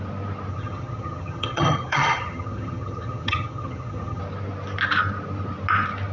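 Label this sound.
egg cracking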